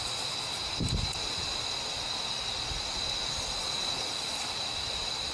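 Night insects singing in one steady high tone, with a brief low thump about a second in.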